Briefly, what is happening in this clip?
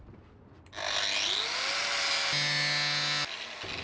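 Angle grinder cutting the lip off a clear plastic storage container.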